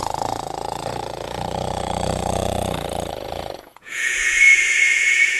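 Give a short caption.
A man making long wordless breath sounds.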